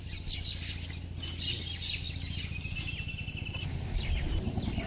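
Small birds chirping, with short high calls and a brief rapid trill, over the low, even rumble of an engine running, which grows louder about four seconds in.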